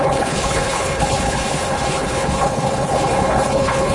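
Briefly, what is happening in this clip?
Underground coal-mining machinery running.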